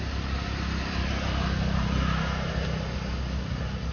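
Low engine rumble of a passing motor vehicle, swelling to its loudest about two seconds in and then easing off.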